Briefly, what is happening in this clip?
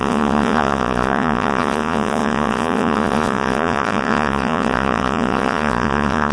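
Concrete mixer running steadily, its drum turning and churning a wet lime-and-cement render mortar as sand is added.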